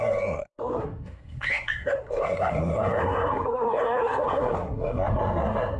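A dog howling and whining in long wavering cries, with a few sharp high yelps about one and a half seconds in.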